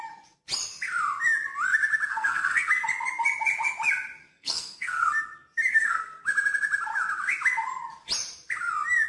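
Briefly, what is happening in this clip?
White-rumped shama (murai batu) singing loudly.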